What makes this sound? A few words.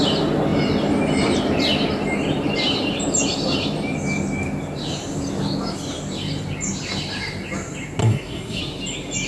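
birds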